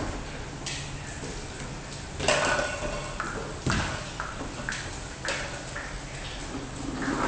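Plastic toys handled on a tiled floor: a toy dump truck and a small plastic sand shovel giving a few scattered sharp knocks and scrapes.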